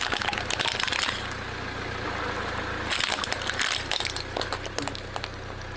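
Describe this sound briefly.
A car engine running while the tyres roll over and crush objects, with crackling and crunching. The sound cuts abruptly between takes several times.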